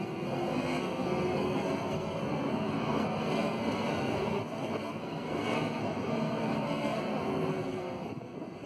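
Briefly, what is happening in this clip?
Scania K230UB city bus underway, heard from inside the cabin: its Scania DC9 diesel and ZF Ecomat automatic driveline running, with whining tones that slowly rise and fall as the bus speeds up and slows.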